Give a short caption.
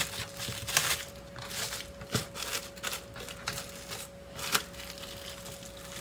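Plastic cling film crinkling and rustling in irregular crackles as hands roll and twist it tight around a raw stuffed chicken breast. A faint steady hum runs underneath.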